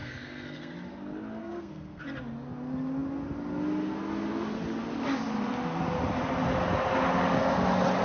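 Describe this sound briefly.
Street cars at a drag strip launching and accelerating hard, engines revving up in pitch and dropping back at each gear change.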